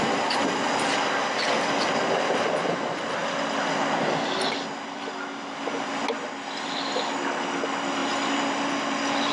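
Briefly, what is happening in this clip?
Bucket truck running with its PTO engaged, its hydraulic system giving a steady whine as the aerial boom raises.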